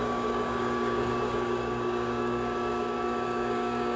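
Induction cooktop humming steadily as it heats an empty pan: a low hum made of several steady tones over a faint hiss.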